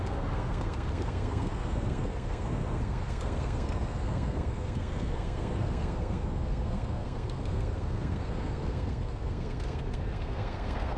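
Wind buffeting the microphone of a camera on a moving 4x4, over the steady rumble of the vehicle driving on a gravel track, with scattered faint ticks.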